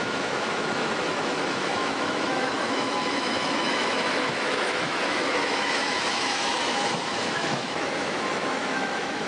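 TGV high-speed trainset running past on the station track, a wide rush of wheel and body noise that swells to its loudest midway and eases off near the end.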